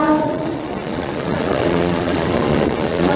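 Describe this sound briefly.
Indian Railways EMU local train passing close by, its coaches rumbling and clattering over the rails.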